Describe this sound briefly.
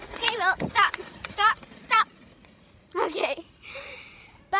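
A child's high voice, first in short wordless calls.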